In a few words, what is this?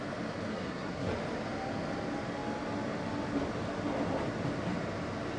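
subway train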